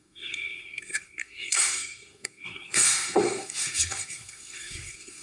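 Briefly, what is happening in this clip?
Communion vessels being handled on an altar: a few small clicks and knocks.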